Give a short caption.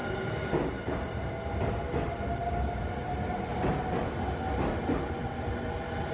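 Nankai 50000-series "Rapi:t" electric train moving slowly along the platform track.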